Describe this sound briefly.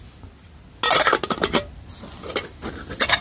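Metal camping pans and utensils being handled, giving light, scattered clinks and clatters with pauses between them.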